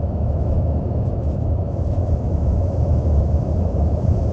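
Steady low rumble of engine and airflow noise inside an aerial refueling tanker's boom operator station in flight.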